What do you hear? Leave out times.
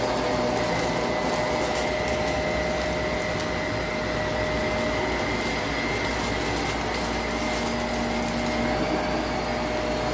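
Shark Navigator upright vacuum cleaner running steadily over a shaggy carpet as it is pushed back and forth, with a faint crackle of grit being sucked up.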